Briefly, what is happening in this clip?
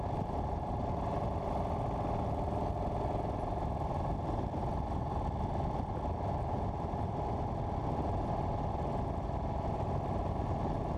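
Motorcycle engine running at a steady cruising speed, an even drone that holds the same pitch and loudness with no gear changes or revving.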